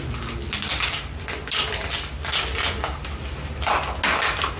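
Plastic bead segments of a jump rope clicking and rattling as it is handled and laid down on a table: a few scattered, irregular clicks and rustles.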